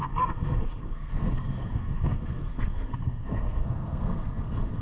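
ODR mini skis (snowblades) sliding and scraping over groomed snow, an uneven hiss with irregular scrapes, with wind rumbling on a body-worn microphone.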